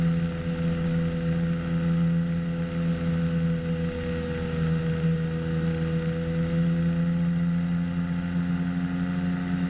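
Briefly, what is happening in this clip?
Engine and pusher propeller of a flying-boat microlight trike in cruising flight, a loud steady drone whose pitch drifts slightly up and down.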